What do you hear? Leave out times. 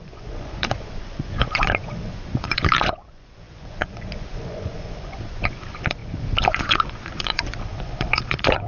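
Underwater sound of a diver moving with a speargun: water rushing and swishing against the camera housing, with scattered sharp clicks and knocks.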